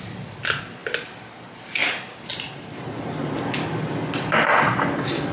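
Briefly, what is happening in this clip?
Small glass spice jar being twisted open by hand: scattered clicks and rattles of the cap and the seeds inside.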